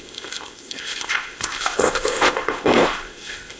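Small accessories and their packaging being handled: irregular crinkling, crackling and light clicks, with one sharper click about three seconds in.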